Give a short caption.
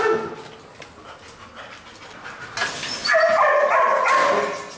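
Dogs in boarding-kennel runs barking rapidly and almost without pause, the barks overlapping.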